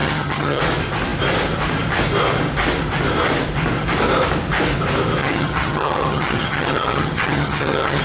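A man panting hard from exertion while dancing, a soft puff of breath about once a second.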